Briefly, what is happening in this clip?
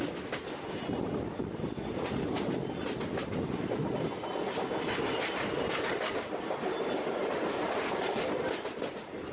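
Intercity express train running at speed, heard from inside a passenger coach: a steady rumble of the wheels on the rails with a continual rapid clatter over the rail joints.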